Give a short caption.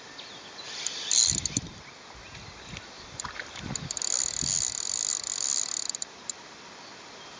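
A hooked carp splashing at the surface close to the bank, with several separate splashes.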